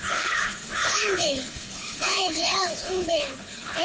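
A young child speaking in short phrases in a high voice, reciting lines.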